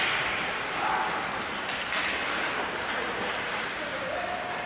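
Ice hockey play in a rink: a steady noise of skates on the ice, with a few sharp clacks and short shouted calls from players.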